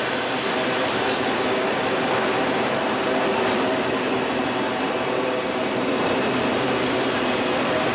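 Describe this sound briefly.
Freight train of autorack cars rolling past close by: a steady rumble and rattle of wheels on rail.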